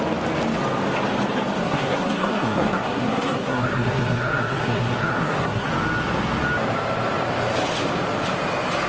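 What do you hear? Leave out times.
Diesel engines of heavy road-works machinery (wheel loader, excavator, dump trucks, road roller) running, with a reversing alarm beeping at intervals. The engine sound changes abruptly a few times.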